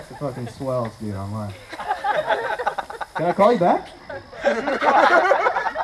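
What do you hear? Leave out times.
Mostly a man's speech into a microphone, with some laughter mixed in.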